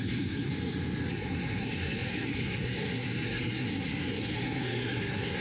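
Engines of a rice combine harvester and a grain-hauling tractor running steadily in the paddy, a continuous drone with a hissy top that grows gradually louder.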